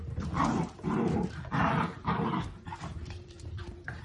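Dachshunds growling and barking as they play-fight, with four loud outbursts in the first three seconds.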